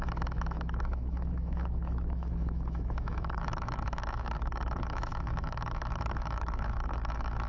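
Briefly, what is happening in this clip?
Turbocharged Ford Focus ZX3's four-cylinder engine heard from inside the cabin, running loud and steady as the car drives, mixed with road noise.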